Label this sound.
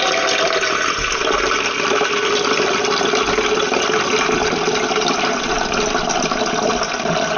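running water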